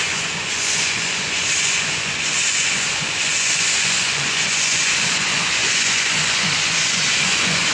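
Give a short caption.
Ty3-2 steam locomotive gives a short whistle as it starts.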